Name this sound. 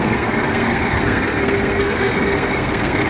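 truck engine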